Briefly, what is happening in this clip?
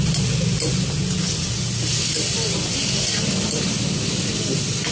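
Diced pork frying in oil in a pan, sizzling steadily while it is stirred, with a few sharp clicks scattered through the stirring.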